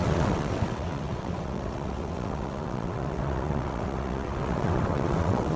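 Small waves breaking on a sandy beach close by and washing up the shore: a louder crash of surf near the start and another near the end, with a steady wash between.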